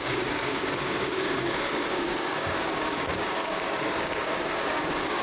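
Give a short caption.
iRobot Roomba 675 robot vacuum running a spot clean over fine sand on a hard floor: a steady whir of its vacuum motor and brushes.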